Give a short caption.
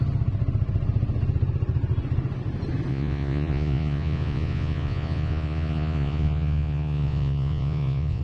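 Motorcycle engine running steadily with road noise, heard from on board a moving vehicle.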